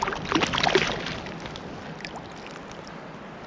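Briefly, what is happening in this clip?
Shallow river current running over rocks close to the microphone.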